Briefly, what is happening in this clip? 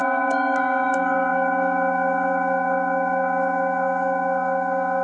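Several brass singing bowls ringing together in steady overlapping tones.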